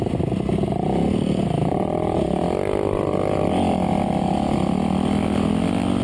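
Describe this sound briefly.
Dirt bike engine under way on an off-road trail, its pitch rising and falling again and again as the throttle is opened and closed.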